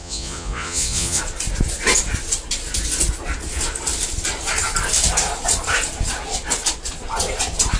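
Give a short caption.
Two dogs sniffing and nuzzling at each other, with short scuffling noises and a few soft whines.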